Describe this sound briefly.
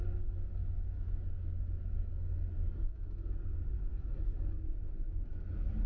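Bus engine and road noise heard from inside the coach cabin while it drives along the highway: a steady, loud low rumble.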